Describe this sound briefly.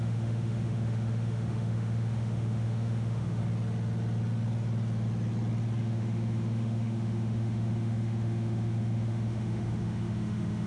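DH Beaver's Pratt & Whitney R-985 nine-cylinder radial engine and propeller running steadily with a deep, loud drone, heard from inside the cockpit as the floatplane moves on the water.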